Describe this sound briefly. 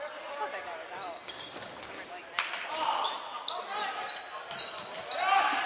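Dodgeballs being thrown and bouncing on a hardwood gym floor.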